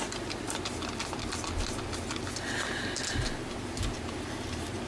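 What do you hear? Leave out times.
Small clicks and taps from backing a screw out of a 3D-printed plastic pivot cover with a screwdriver and handling the plastic parts.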